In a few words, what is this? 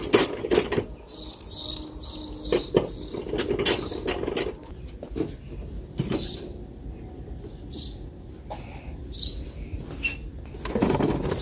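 ratchet wrench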